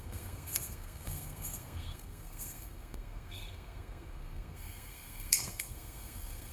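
Granulated sugar pouring into a small nonstick saucepan, then light scrapes and clicks as the pan is handled. One sharp click about five and a half seconds in as the pan goes back onto the stove. A steady low hum runs underneath.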